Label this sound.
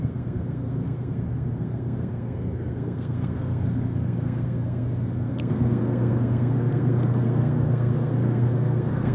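mechanical hum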